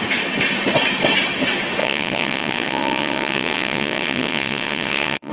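Passenger train running, heard from an open coach doorway: a steady rumble of wheels on rail with scattered clicks over the rail joints. A short horn note sounds about three seconds in.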